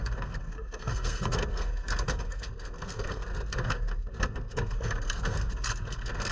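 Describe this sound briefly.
Prairie dogs scrambling over a wire-mesh cage floor: dense, irregular scratching, clicking and rattling of claws on the wire, with low thumps and rumble as they nose and bump against the camera.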